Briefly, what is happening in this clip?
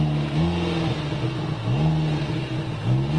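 Audi A4 1.8 turbo four-cylinder engine through a custom stainless-steel sport exhaust, idling.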